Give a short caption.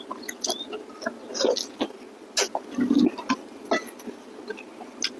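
Close-miked eating sounds of two people chewing rice and meat.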